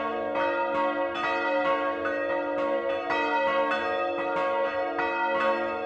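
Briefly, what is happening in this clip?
Swinging church bells of a three-bell tower ring, by Rincker (1952) and Johann Peter Bach (1759), ringing together, heard close up in the belfry. The clapper strokes follow one another steadily and overlap, building a dense, continuous ringing of several bell tones.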